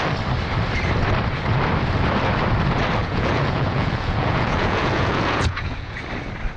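Mountain bike running fast down a rough dirt trail: wind rushing over the camera microphone, with tyre rumble and the bike rattling over the ground. A sharp knock about five and a half seconds in, after which the rush eases as the bike slows.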